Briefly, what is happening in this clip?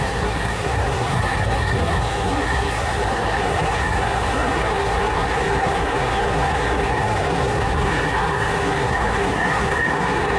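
Rice husk vacuum conveyor running.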